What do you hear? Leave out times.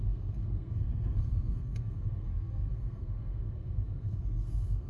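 Moving car heard from inside its cabin: a steady low rumble of engine and tyres on the road.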